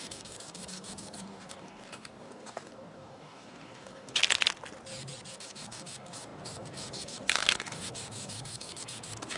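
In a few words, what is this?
spray paint can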